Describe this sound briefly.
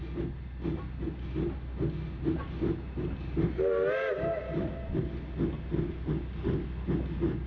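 Flagg Coal #75, an 0-4-0 tank steam locomotive, working a passenger train with a steady beat of exhaust chuffs.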